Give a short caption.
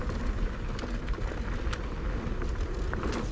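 Mountain bike riding fast down a dry dirt and gravel trail: knobby tyres rolling and crunching over loose stones, with rattling from the bike and wind rushing over the microphone.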